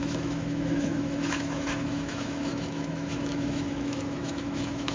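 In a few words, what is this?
paper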